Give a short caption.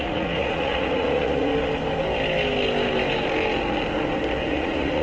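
1964 NASCAR stock cars' V8 engines at racing speed, several passing one after another, each engine's pitch falling as it goes by. The audio comes from an old phonograph record.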